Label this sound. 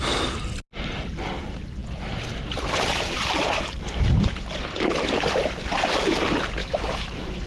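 water splashing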